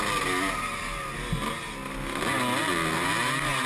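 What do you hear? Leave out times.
Motocross bike engine racing on a dirt track, its pitch rising and falling constantly as the rider works the throttle and shifts gears.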